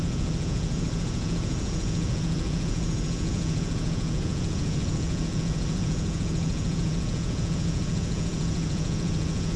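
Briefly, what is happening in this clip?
Helicopter in flight heard from inside its cabin: engine and rotor make a loud, steady drone with a strong low hum and a thin high whine above it.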